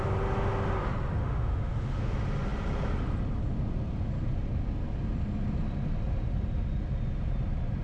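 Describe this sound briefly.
Car driving slowly on a snow-covered street, heard from inside.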